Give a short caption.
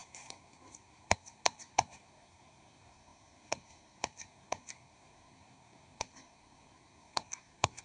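Sharp, short clicks in a quiet room, a few at a time with pauses between them.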